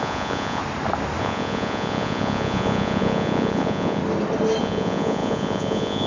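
Train running past on rails, a steady rumble with a humming tone and, from about four and a half seconds in, a thin high whine.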